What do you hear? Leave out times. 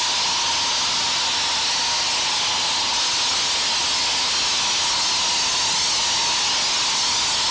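High-pressure washer spraying foam sealant: a steady, continuous hiss of spray with a thin steady whine running through it.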